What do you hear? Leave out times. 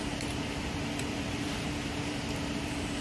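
A steady mechanical hum holding one constant low tone over a background hiss.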